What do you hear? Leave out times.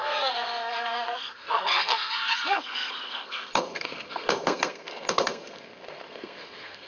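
A large flock of greylag geese honking overhead.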